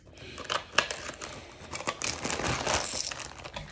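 Clear plastic makeup pouch crinkling and rustling as it is handled and rummaged through, with a sharp click about a second in.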